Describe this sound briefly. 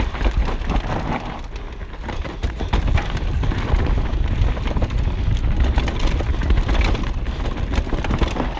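Downhill mountain bike rolling over a rocky dirt trail: a dense, continuous rattle and clatter of tyres on stones and of the bike's parts, over a heavy low rumble.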